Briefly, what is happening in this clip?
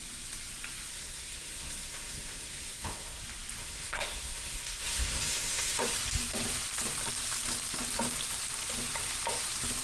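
Sliced onions sizzling in hot olive oil in a cast-iron skillet as they are stirred with a wooden spatula, with occasional sharp ticks.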